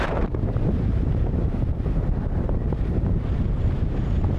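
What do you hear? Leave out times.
Heavy wind buffeting the microphone of a moving motorcycle at road speed: a steady low rumble.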